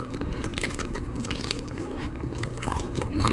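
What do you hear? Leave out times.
Close-miked biting and chewing of sauce-glazed Korean fried chicken (Mom's Touch allulose yangnyeom chicken), the coating crunching in irregular bites, a few louder crunches among them.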